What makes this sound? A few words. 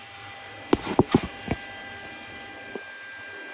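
electrical hum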